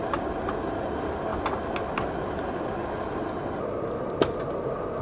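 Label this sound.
gas burner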